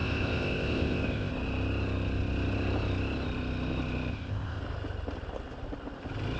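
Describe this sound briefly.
Honda XR150L's single-cylinder four-stroke engine running while riding.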